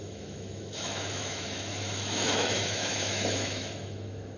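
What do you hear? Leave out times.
Water poured into a steel kadhai of sugar on a lit gas burner for sugar syrup.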